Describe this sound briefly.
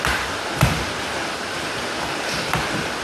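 Sharp plastic clicks, six in all, as the plastic case parts of an HP 1000 laptop are pressed and snapped back into place, over a steady hiss.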